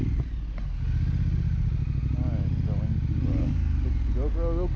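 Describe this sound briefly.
2019 Triumph Scrambler's parallel-twin engine running as the bike is ridden, under heavy low wind buffeting on the microphone.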